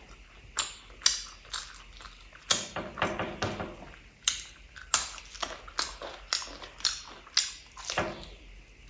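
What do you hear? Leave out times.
Close-up eating sounds: biting meat off a curry-coated chicken leg and chewing it, with many sharp wet clicks and smacks.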